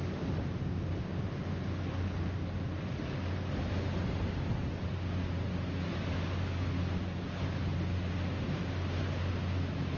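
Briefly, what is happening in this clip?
A passenger ferry under way: its engine running with a steady low hum, over the rush of its churning wake and wind on the microphone.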